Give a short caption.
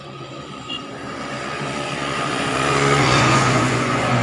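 Road traffic on a wet road.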